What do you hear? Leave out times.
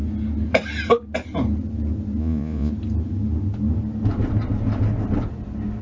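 Steady low hum and rumble of a gondola lift cabin riding up the haul rope, heard from inside the cabin.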